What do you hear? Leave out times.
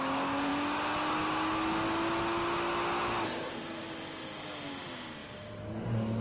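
Toyota Supra's B58 turbocharged straight-six with a Remnant upgraded turbo, run at full throttle on a chassis dyno.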